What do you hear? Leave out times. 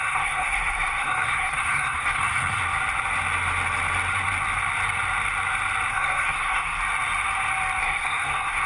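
Rotax Max 125cc two-stroke kart engine running steadily at racing speed, picked up by a camera mounted on the kart.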